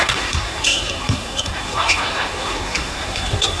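Volleyball struck in a rally in an indoor arena: a jump serve about a third of a second in, another contact about a second later, and the loudest hit, an attack at the net, just before the end. Faint short squeaks and calls can be heard between the hits.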